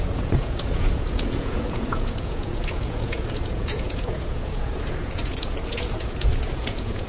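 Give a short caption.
Several kittens eating soft food from a shared plate: a faint, irregular patter of small smacking and chewing clicks.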